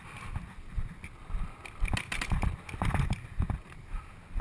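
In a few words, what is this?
footsteps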